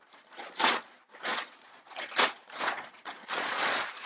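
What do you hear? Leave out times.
Plastic shipping packaging crinkling and tearing as a mail package is opened by hand. The rustles come in irregular bursts.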